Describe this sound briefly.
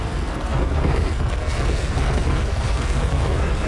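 A World Trade Center tower collapsing, heard from the street: a deep rumble under a loud rushing roar of falling debris.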